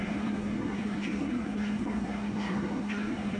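Speed Queen front-load washer spinning its drum: a steady, even motor and drum hum, with faint intermittent swishes above it.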